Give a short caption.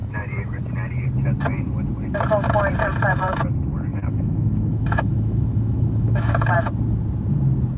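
Steady engine and road noise heard from inside a moving car's cabin.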